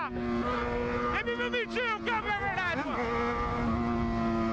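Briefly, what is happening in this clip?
Yamaha XJ6's four-cylinder engine heard from the rider's seat, revving up and down as it accelerates and is shifted through the gears. Its pitch climbs and drops several times.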